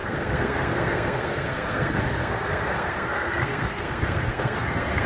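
Strong wind rushing through trees and buffeting the microphone, a steady hiss over an uneven low rumble.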